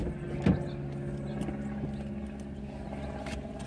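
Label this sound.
engine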